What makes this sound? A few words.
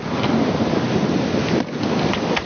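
fireworks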